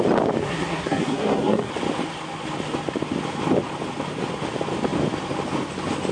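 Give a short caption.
Off-road vehicle's engine running while driving a rough sandy trail.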